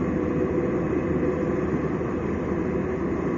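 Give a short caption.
Steady road and engine noise of a moving car heard from inside the cabin, a low rumble with a constant hum.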